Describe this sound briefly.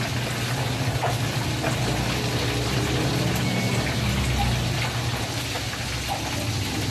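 Samsung Activ Dual Wash top-load washing machine running after its repair: water pours into the tub over a steady low hum, with a few faint clicks, and no fault noise is heard.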